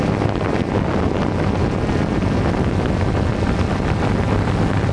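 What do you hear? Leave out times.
DJI quadcopter drone's motors and propellers buzzing steadily, picked up by the drone's own onboard camera, with a steady low hum under the noise.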